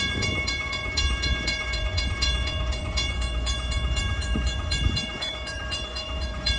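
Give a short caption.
Railroad crossing warning bell ringing continuously, a fast, steady clanging held on several high tones, with the gates down and no train at the crossing: the signal is malfunctioning and stuck activated.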